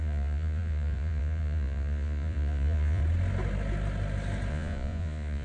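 Doosan DX55 mini excavator's diesel engine running as the arm and bucket work. Its low steady drone swells briefly a little past halfway, then settles at a slightly different pitch.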